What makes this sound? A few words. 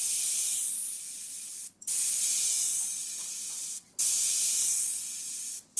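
airbrush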